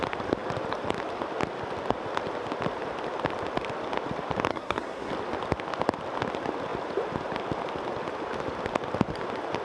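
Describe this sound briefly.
Steady rain, with a dense patter of sharp drop taps close by, over an even hiss of falling water.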